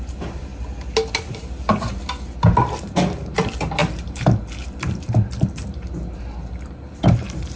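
Lump crab meat tipped from a can into a glass bowl of mayonnaise mixture and worked in with a silicone spatula: irregular wet squelches and soft knocks against the glass, the loudest a little after two and a half seconds in.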